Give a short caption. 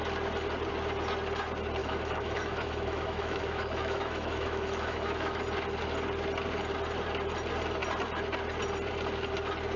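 1944 Ford 2N tractor's four-cylinder flathead engine running steadily as the tractor is driven, heard close from the seat.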